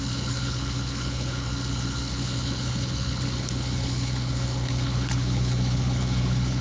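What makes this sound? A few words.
excavator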